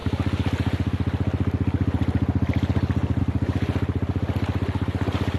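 Small boat engine running with a steady, rapid putter, getting louder right at the start, with water rushing and wind on the microphone underneath.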